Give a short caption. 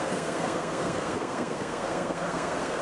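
Steady rushing of wind across the microphone on a ferry's open top deck under way, over a steady low hum from the ship.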